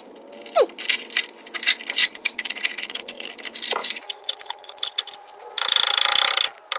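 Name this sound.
scraping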